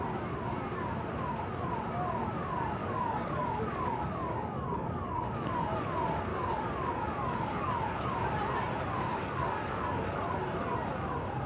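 Emergency-vehicle siren in a fast yelp: a falling whoop repeating about three times a second, over the steady noise of a crowd. A short knock sounds near the end.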